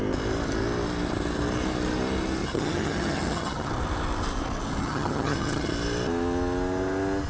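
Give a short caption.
Two-stroke trials motorcycle being ridden, its engine revving up and down.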